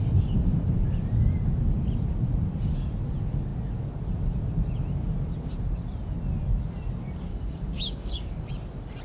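Woodland ambience: birds chirping with a high note repeated over and over, and a cluster of sharper calls about seven and a half seconds in, over a low steady rumble. The whole fades gradually quieter.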